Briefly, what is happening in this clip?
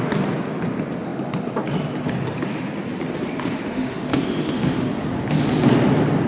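Floorball play in a reverberant sports hall: trainers squeaking on the court floor and plastic sticks clacking against the ball and each other, with running footsteps.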